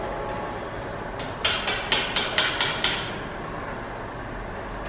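Steady workshop background noise, broken about one and a half seconds in by a quick run of about seven sharp clicks or taps, some four a second.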